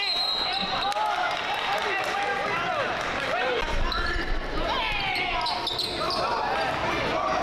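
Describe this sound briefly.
Voices of spectators and players shouting and talking over one another in a reverberant school gym during a basketball game, with a basketball bouncing on the hardwood court.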